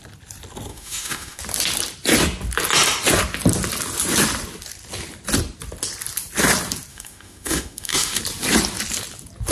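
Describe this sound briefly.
Glossy slime mixed with clay and glitter being stretched, folded and squeezed by hand, giving clusters of sticky crackles and small popping clicks.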